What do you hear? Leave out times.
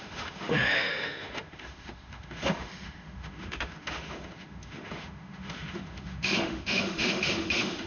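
Aerosol can of rust-proofing oil spraying through a long plastic extension hose inside a truck's hollow rocker panel, while the hose is worked back out through the access hole.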